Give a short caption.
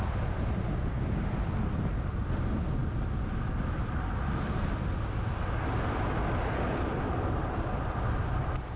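Steady, heavy wind buffeting on the microphone of a GoPro with no wind screen, riding a bicycle into the airflow.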